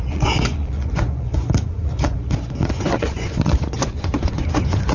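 Hand primer pump on the LBZ Duramax fuel filter head being pushed down over and over, a short click about twice a second, bleeding air out of the diesel fuel system after a new filter was fitted dry.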